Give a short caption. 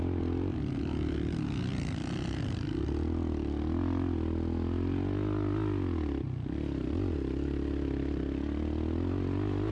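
Kawasaki KLX mini dirt bike's single-cylinder four-stroke engine running while being ridden on a dirt track. Its pitch rises and falls continually as the throttle is opened and closed through the turns.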